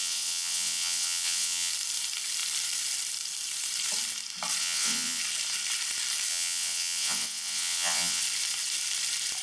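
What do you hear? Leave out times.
Chopped snake gourd frying in hot oil in a stainless steel kadai: a steady sizzle, with scattered clicks and scrapes of a metal slotted ladle stirring the pieces.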